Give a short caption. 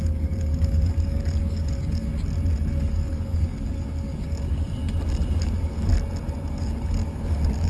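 Wind rumbling on the microphone of a camera moving along a road.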